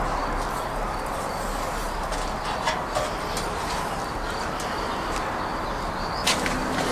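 A few light metal clinks as a rack of skewered chickens is lowered into a ceramic tandoor and set on its rim, with a small cluster of clinks near the end, over a steady outdoor hiss.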